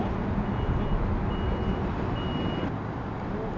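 Vehicle reversing alarm beeping, plausibly from a tractor with a hydraulic boom arm: a high half-second beep a little under once a second, getting louder, over a low engine hum. The beeping stops about two and a half seconds in.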